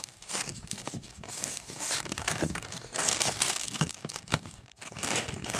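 Clear plastic bag crinkling and rustling as it is handled, in irregular crackles that come and go.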